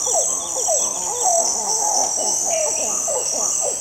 Tauary, Amazonas - Zogzog monkey yelling in the Amazonian Rainforest
In the surroundings of the small village of Tauary (close to Tefé, Amazonas) some zogzog monkey are yelling in the trees.
ORTF Setup Schoeps CCM4 x 2
Recorder Sound Devices 833
GPS: -03.655211, -64.938757
Ref: BR-200215T12